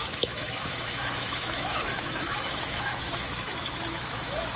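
Chicken pieces sizzling in a hot pot: a steady hiss, with a single click about half a second in.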